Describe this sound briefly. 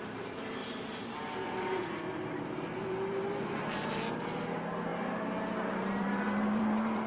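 BMW E36's inline-six engine heard from inside the cabin under race driving, revs climbing and falling with throttle and gear changes.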